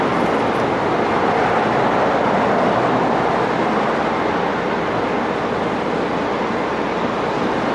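Steady rushing noise of a Siemens Charger diesel-electric locomotive standing at idle, its engine and cooling fans running.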